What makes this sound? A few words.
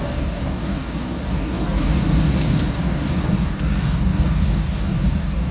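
engine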